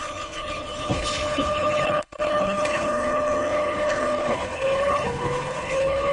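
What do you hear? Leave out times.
Class 465/9 Networker electric train's GEC Alsthom GTO-VVVF inverter and traction motors starting to pull away.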